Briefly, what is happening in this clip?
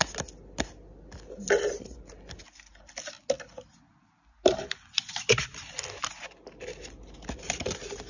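Scratching the coating off an instant scratch-off lottery ticket: papery scraping and crackling broken by sharp clicks.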